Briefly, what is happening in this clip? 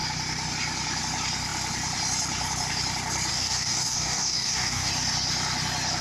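Farm tractor's diesel engine running steadily, powering the pump for a pressure-washing water jet.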